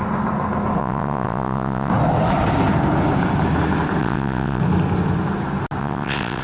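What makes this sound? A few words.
car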